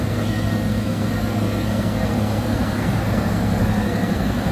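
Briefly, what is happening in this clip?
Gildemeister Twin 65 CNC turning and milling center running with a steady low hum.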